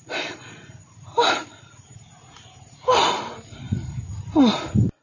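Steady high insect drone, with a man's short breathy gasps about every second or so, each falling in pitch and the last ones loudest; it all cuts off suddenly near the end.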